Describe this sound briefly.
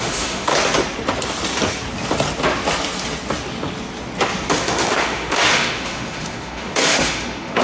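Hands handling a sand-painting card, plastic sand cups and a plastic tool on a tabletop.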